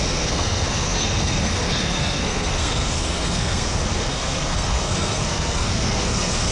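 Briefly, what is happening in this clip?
Steady rushing and washing of floodwater churned up by a vehicle driving through a flooded street, over a low, even rumble of engine and wind.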